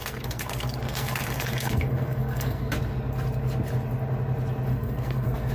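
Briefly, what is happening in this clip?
Plastic bacon packaging crinkling and rustling, with small clicks and soft squishes as a slab of raw thick-cut bacon is pulled out of it onto a wooden cutting board.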